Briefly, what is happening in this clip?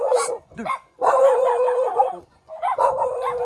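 Dogs barking and yipping in a run of repeated barks.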